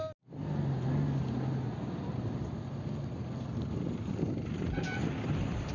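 A moving bus heard from inside: steady engine rumble and road noise. A brief steady tone at the very start breaks off abruptly in a short gap before the rumble sets in.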